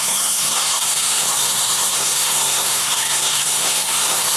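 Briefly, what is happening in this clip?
A Neva MB-2 walk-behind tractor's small petrol engine running steadily under load while its Zarya rotary disc mower cuts through tall, thick grass and weeds.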